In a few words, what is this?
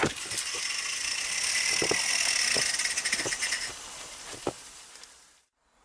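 steam locomotive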